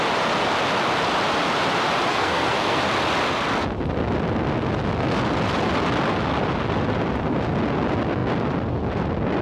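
Falcon 9's first-stage Merlin engines at liftoff, a loud steady roar. About four seconds in the sound suddenly loses its top end and turns duller and crackly.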